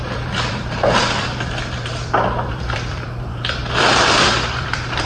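A plastic fish bag being handled in a bucket of water: rustling, knocks and water splashing, with a longer stretch of noise about four seconds in as a water-filled bag is lifted out. A steady low hum runs underneath.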